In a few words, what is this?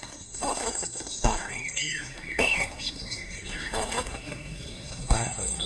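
footsteps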